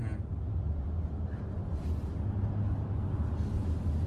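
Steady low road and tyre rumble inside the cabin of a Tesla Model X electric SUV cruising at freeway speed, with no engine note. Faint swells of hiss come about halfway through and again near the end.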